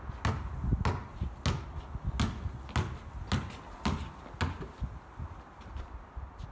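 A basketball being dribbled on paving slabs: a regular run of sharp bounces, a little under two a second, that stops about four and a half seconds in, leaving only faint taps.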